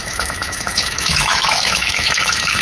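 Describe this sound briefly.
Tamarind water being poured from a bowl into a pan of simmering paste.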